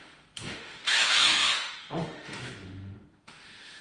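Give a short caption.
Cordless drill running in short bursts, spinning out the 10 mm bolts of the roller-lifter trays in an LS 4.8 V8 block.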